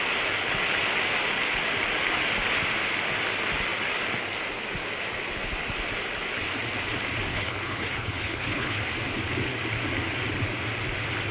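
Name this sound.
rain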